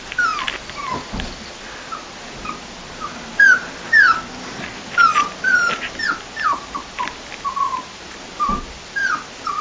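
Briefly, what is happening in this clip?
Young puppies whimpering.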